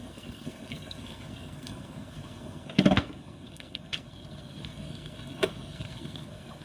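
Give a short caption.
Pot of food boiling on a gas stove, a steady bubbling hiss.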